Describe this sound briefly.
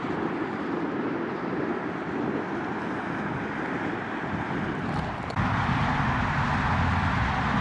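Jet aircraft engine noise, a steady rushing sound with no clear pitch.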